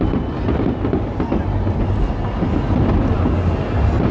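Aerial fireworks bursting: an irregular run of sharp bangs and crackles, some in quick clusters, over a steady low rumble.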